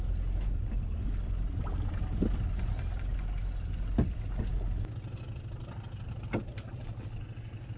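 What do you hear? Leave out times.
Small outboard-powered boat under way: a loud steady rush of wind, wake water and outboard motor.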